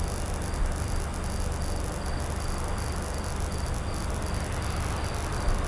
Crete, Chersonisos, in front of hotel - transformer whispers
gentle snaps and sparks of a transformer and a night cricket. unable to get a clean recording even at 4 in the morning. a car entered the sound scape.